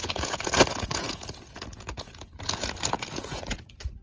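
A trading-card pack wrapper crinkling and tearing as it is opened: dense, irregular crackling that dies away about four seconds in.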